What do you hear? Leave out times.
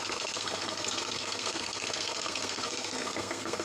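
Homemade belt-type cotton wick machine running steadily: a small electric motor driving its wooden rollers and rubber conveyor belt.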